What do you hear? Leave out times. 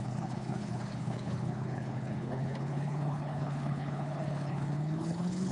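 GAZ-66 truck's engine pulling under load as it drives up a slope.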